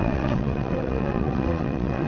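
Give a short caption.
Electric commuter train running on the rails, heard from the cab, with a steady high whine from its traction equipment.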